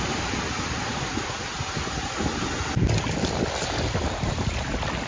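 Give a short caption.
Small sea waves washing and splashing in the shallows.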